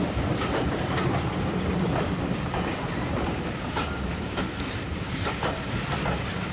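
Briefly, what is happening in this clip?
LMS 'Black Five' 4-6-0 steam locomotive passing close by.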